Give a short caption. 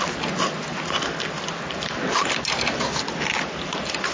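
Irregular close clicks and crackles of hands handling a small shark and fishing line while working a hook free from its mouth, with a few sharper clicks.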